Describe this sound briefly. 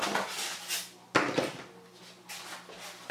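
Cardboard and foam packaging being handled: a series of rustles, scrapes and knocks.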